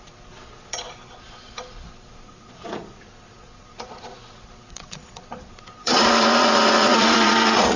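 Light clinks of steel parts being set up in the press, then the Sunnen BP10 hydraulic press's pump motor starts abruptly about five and a half seconds in, runs loud and steady with a whine for about two seconds, and cuts off, driving the ram to press a bearing race into a Harley-Davidson connecting rod.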